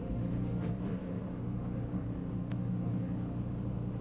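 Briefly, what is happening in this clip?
Vienna U-Bahn metro train heard from aboard, with a steady motor hum and running noise as it moves along the platform at Kaisermühlen-VIC station.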